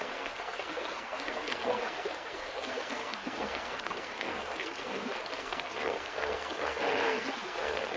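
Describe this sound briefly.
Hippos splashing and churning through river water.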